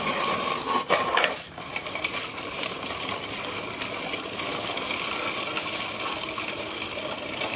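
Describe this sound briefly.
Hard plastic wheels of a small toy truck rolling over rough concrete as it is pulled along, making a steady rattling grind.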